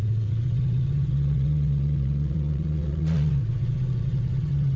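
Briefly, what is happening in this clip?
1965 Ford Mustang fastback's engine heard from inside the car while driving.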